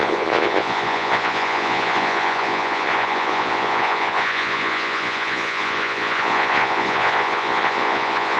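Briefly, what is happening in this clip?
Steady running noise of a train heard from an open carriage window, mixed with the wheel and rail noise of a long freight train of BOXN open wagons passing on the adjacent track. The noise stays steady, with a few shifts in tone.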